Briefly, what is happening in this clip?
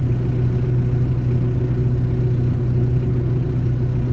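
Kubota diesel tractor engine running steadily, heard from inside the cab.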